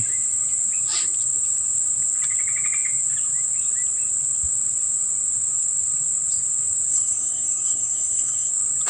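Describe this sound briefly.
Steady high-pitched drone of insects, crickets or cicadas.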